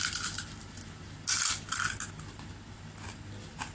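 Biting and chewing a hard, crisp fried chicken-skin cracker (tori-kawa senbei). There are two bouts of dry crunching, the first just after the start and a louder one about one and a half seconds in, then a faint crunch near the end.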